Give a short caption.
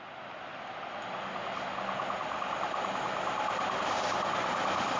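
Freightliner Class 66 diesel-electric locomotive approaching with a container train, its two-stroke EMD diesel engine growing steadily louder.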